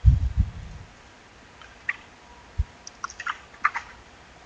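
A short burst of low, muffled thuds in the first second, then a few small sharp computer keyboard and mouse clicks as a dimension value is typed in, Backspace among the keys.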